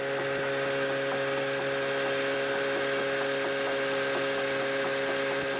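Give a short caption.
A motor or engine running at a constant speed, a loud, steady hum and whine over a hiss.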